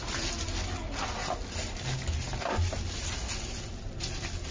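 Plastic packaging rustling and crinkling as small parts are handled in a clear zip-lock bag and bubble wrap, with a few light clicks and taps, the sharpest about two and a half seconds in.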